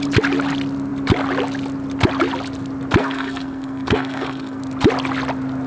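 Catfish clonking: a Black Cat Carbon Klonk wallerholz (long version) driven into the river surface seven times at an even pace, a little under once a second, each stroke a sharp plop with a brief upward sweep in pitch. The clonking is meant to draw wels catfish to the worm bait. A steady low hum runs underneath.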